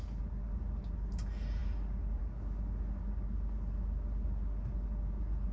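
Steady low hum of a stationary electric car's cabin, the Tesla Model Y standing still at a stop line, with a couple of faint clicks.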